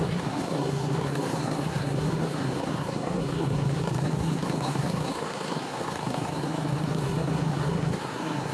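Motorized tricycle's motorcycle engine running at a steady cruising speed, with wind noise over the microphone. The engine's steady tone dips briefly twice, once near the middle and once near the end.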